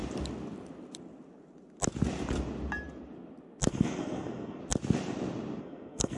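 Four 7.62x39 rifle shots, irregularly spaced about a second or two apart, each followed by a long rolling echo that dies away. The shots are hitting bowling balls and breaking them apart.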